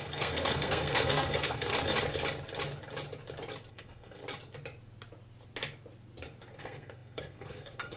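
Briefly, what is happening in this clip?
Antique hand-crank sewing machine, an L.O. Dietrich Vesta sold by J.D. Williams & Co of Manchester, stitching in three runs of fast, even clicking.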